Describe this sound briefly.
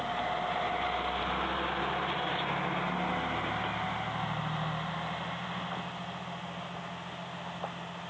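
KiHa 120 single-car diesel railcar passing close by.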